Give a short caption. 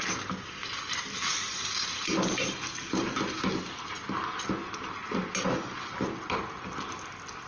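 Minced beef sizzling as it browns in a stainless steel pot.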